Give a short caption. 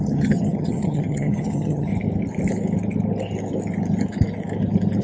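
Vegetables sizzling faintly in a frying pan over a campfire as they are stirred with chopsticks, with faint scattered ticks over a steady low rumble.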